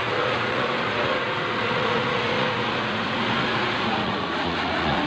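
Huina radio-controlled dump truck's electric drive motor and gears whining steadily under load as it pushes through mud, the pitch dropping as it slows about four seconds in.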